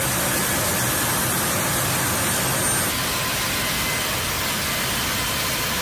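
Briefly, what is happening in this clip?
Steady rush of a military cargo jet's turbines running on the flight line.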